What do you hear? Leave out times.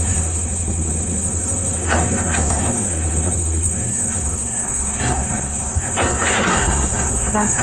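Distant diesel earthmoving machinery (excavators and a road roller) running with a steady low hum, with scattered knocks and clanks.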